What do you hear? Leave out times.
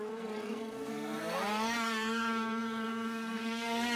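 49cc two-stroke dirt bike engines revving hard.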